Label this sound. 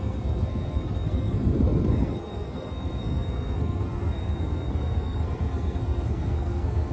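diesel locomotive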